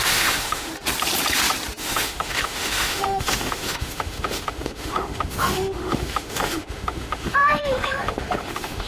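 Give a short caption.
Dry reed strips and stalks rustling and crackling in irregular bursts as they are woven and handled.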